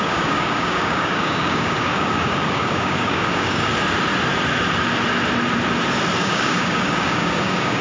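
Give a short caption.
Bombardier (Alstom) Innovia ART 200 linear-induction-motor light-metro train pulling into the platform and standing with its doors open: a steady, even rush of train and station noise with a constant high tone.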